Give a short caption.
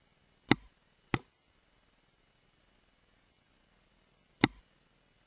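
Computer mouse clicks.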